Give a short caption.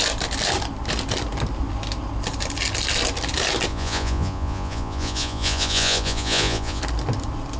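Plastic wrapping on a trading-card box or packs being torn and crinkled by hand, in scattered bursts with light clicks, faint.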